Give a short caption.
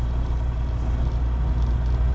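Light aircraft's piston engine running steadily on the ground, heard from the cockpit, with a few brief dips in its note and scattered light clicks. The engine keeps running when the magnetos should shut it off: the magnetos are live, so nothing stops it.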